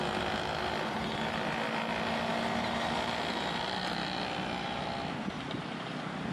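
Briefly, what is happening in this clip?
Road traffic noise.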